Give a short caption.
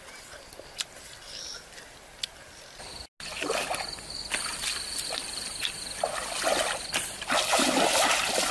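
Shallow creek water splashing and sloshing around someone wading in it, in several bursts.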